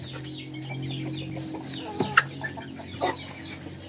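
Chickens clucking in short scattered calls over a low steady hum in the first half, with one sharp, loud sound about two seconds in.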